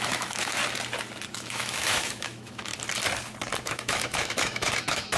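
Plastic inner bag of Funfetti cake mix crinkling and crackling as the dry powder is poured out of it into a stainless steel mixing bowl.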